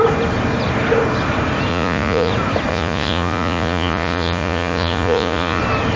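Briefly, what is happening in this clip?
A dog barking now and then, about a dozen short single barks spaced irregularly.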